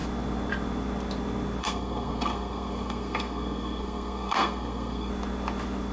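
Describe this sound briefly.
A few sharp, isolated clicks and taps of plastic refrigerator mullion hinge parts being handled and slid into the mullion's retaining slot.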